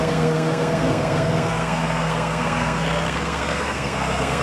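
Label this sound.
forage harvester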